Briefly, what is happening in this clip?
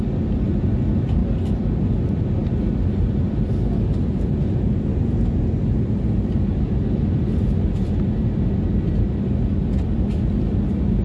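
Steady low cabin noise inside an Airbus A320neo airliner on its landing approach: engine and airflow noise, even in loudness, with a faint steady hum under it.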